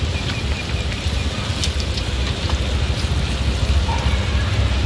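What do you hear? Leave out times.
Youtiao dough strips sizzling as they deep-fry in a pan of hot oil.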